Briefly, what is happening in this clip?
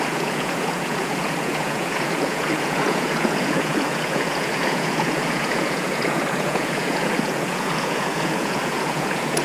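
Creek water running, a steady, even rush of flowing water.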